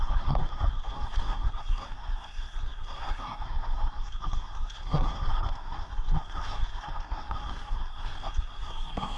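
Rocky Mountain Thunderbolt mountain bike rolling fast over a dirt trail: tyre noise on dirt and leaves with frequent knocks and rattles from the bike over bumps, a louder jolt about half a second in and another about halfway through.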